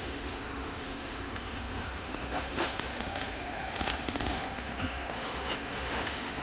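A steady high-pitched whine over a low room hum, with a few faint rustles and ticks.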